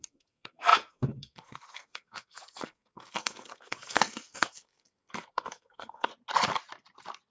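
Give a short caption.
Plastic wrapping being torn off a box of trading cards and crumpled in the hands.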